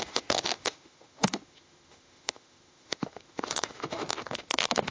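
Handling noise from the recording device being picked up and moved: irregular clusters of clicks, knocks and rubbing close to its microphone, thickest near the end.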